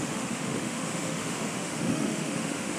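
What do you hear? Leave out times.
A tall waterfall in spate after heavy rain, a muddy torrent plunging down a cliff, giving a steady, unbroken rush of falling water.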